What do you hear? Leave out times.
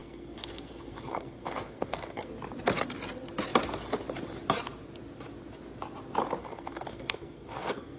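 Scissors snipping through a folded sheet of paper: a long series of short, sharp cuts at an uneven pace, some coming in quick runs.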